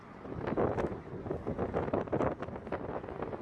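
Wind buffeting the microphone in uneven gusts, a rumbling rush that keeps swelling and dropping.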